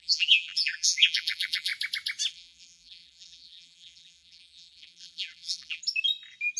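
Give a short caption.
Nightingale singing.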